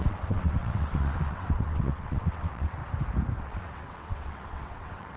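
Wind buffeting a phone microphone as an uneven low rumble, with footsteps on pavement from someone walking; the rumble eases off in the second half.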